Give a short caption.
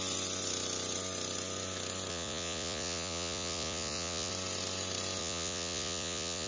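Small air-cooled two-stroke petrol engine of a power sprayer running.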